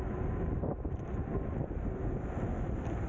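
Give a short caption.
Wind rushing over the microphone and road noise while riding an electric bike.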